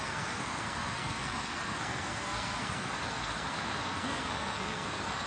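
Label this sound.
wind chime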